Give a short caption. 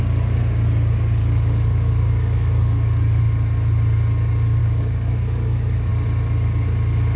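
Polaris Ranger side-by-side's engine idling, a steady deep hum that holds throughout with no revving.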